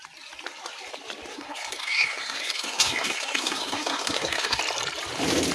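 Papaya leaves rustling and crackling close to the microphone as they are handled, a dense crackle that grows louder in the second half.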